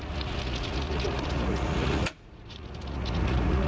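Heavy diesel engine of track-construction machinery running steadily at low revs, with faint clicks over it. The sound drops sharply a little past halfway and builds back over about a second.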